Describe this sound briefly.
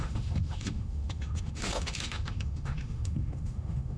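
Branches and leaves brushing, scraping and snapping against a bass boat's hull as it pushes through flooded brush: irregular cracks and rustles.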